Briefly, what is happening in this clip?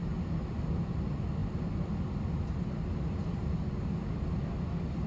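Steady cabin noise inside an Airbus A319 airliner: a constant low rumble with steady hums over it and no change in level.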